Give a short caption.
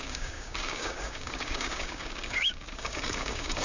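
Canyon Sender downhill mountain bike running fast over a rough dirt and stone trail: tyres crunching and the bike rattling over the ground with a steady low rumble.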